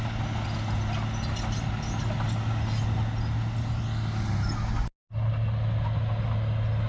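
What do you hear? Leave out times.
Crawler bulldozer's diesel engine running steadily.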